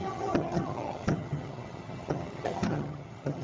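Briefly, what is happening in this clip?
Wooden rolling pin knocking and rolling on a stone counter as dough is rolled out.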